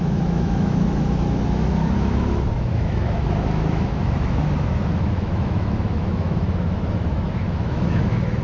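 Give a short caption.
Go-kart engine heard on board the kart, its pitch rising and falling as the kart speeds up and slows through the corners, over a steady rush of wind and track noise.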